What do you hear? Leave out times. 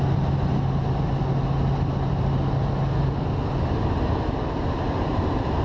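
Helicopter in cruise flight heard from inside the cabin: a loud, steady drone of engine, rotor and gearbox with a constant low hum.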